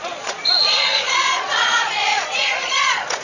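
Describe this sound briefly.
Football crowd in the stands yelling and cheering, many voices shouting at once.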